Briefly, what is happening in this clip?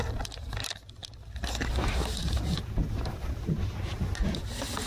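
Soft pattering and scraping from a toy poodle puppy moving about on a rug, with scattered clicks and rustles close to the microphone.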